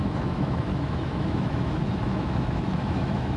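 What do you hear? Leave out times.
Steady engine and road rumble heard from inside a moving car.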